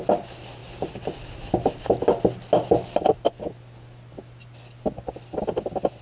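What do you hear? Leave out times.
Hand file drawn across the steel edge of a hatchet head held in a vise, sharpening the blade: four long, slow strokes.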